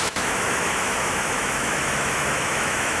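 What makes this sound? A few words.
rain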